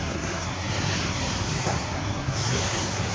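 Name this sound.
waves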